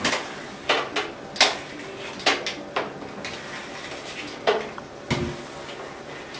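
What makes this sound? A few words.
hair straightener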